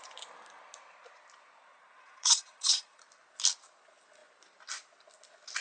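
Boiled shrimp being peeled and eaten: after a faint start, five sharp crunches of shrimp shell cracking and biting come in the second half, the first the loudest.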